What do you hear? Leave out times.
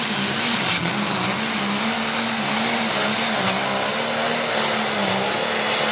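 Pro Stock pulling tractor's turbocharged diesel engine at full throttle, dragging the sled.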